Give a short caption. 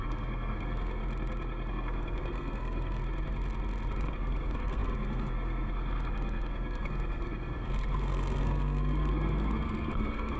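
Kawasaki ER-6f's 649 cc parallel-twin engine running while the motorcycle is ridden, at fairly steady revs.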